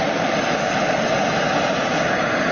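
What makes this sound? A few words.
blowtorch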